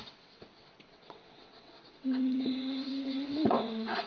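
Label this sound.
desk knock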